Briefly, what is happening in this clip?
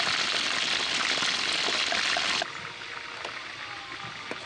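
A kitchen knife chopping on a wooden cutting board, a run of sharp strokes.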